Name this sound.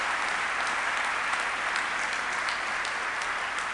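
applause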